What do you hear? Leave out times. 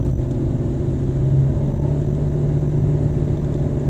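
A car driving slowly, heard from inside the cabin: steady engine hum and road rumble while climbing a rise.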